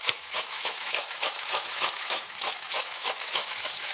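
Bottle-top pepper grinder being twisted, grinding black peppercorns in a steady run of crunchy clicks, about four a second.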